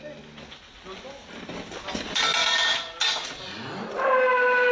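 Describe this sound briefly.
Cattle mooing.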